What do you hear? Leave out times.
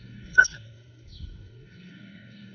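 Livestock bleating in drawn-out calls, about three of them, over faint high chirping.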